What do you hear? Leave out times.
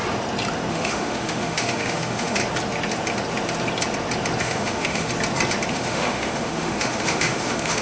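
A silicone spatula scraping and pressing blended chili broth through a fine-mesh metal strainer, the liquid running and dripping into the pot below: a steady wet swishing with many small irregular scrapes and clicks. A faint steady hum sits under it.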